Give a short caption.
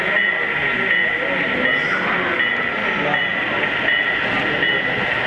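Sound-equipped HO-scale Southern Pacific diesel locomotive model running with a freight train.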